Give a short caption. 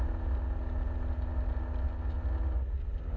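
Exhaust note of a 2009 Chevy Cobalt SS's turbocharged 2.0-litre four-cylinder, running through a TurboXS RFL cat-back exhaust and catless downpipe and heard from outside the moving car. Engine speed falls, climbs and falls again as the driver works the throttle.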